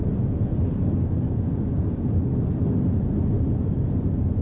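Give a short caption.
Steady low rumble inside the cabin of an Airbus A330-300 rolling on the ground after landing: jet engine noise mixed with the rumble of the wheels on the pavement.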